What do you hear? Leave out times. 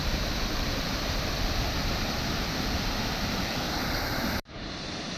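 Waterfall cascading over rock ledges: a steady, even rush of falling water.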